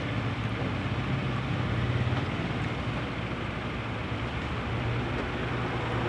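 A steady low engine hum over street background noise, swelling slightly about one and a half seconds in.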